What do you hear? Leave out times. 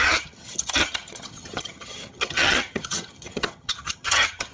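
Packing tape being pulled off a handheld tape-gun dispenser across a cardboard box. There are several short, noisy rips of tape unrolling, with clicks and knocks of the dispenser between them.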